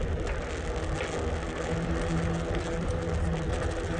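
E-bike riding along: wind rumbling on the microphone, with a steady low hum from the electric motor underneath.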